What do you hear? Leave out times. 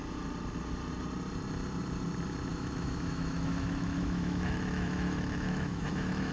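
Motorcycle engine running under way at road speed, its tone shifting with throttle and gear changes through the bends, mixed with wind noise on the bike-mounted microphone.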